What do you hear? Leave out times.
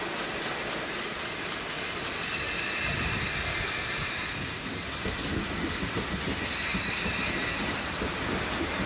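Shinkansen bullet trains running through the station at speed: a steady rush of air and steel wheels on rail, mixed with the spray of trackside snow-melting sprinklers.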